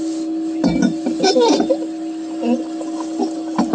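Steady high hum of a small USB fan blowing air into a log stove's fire, with sharp metallic clinks from a stainless steel pot about one and two seconds in.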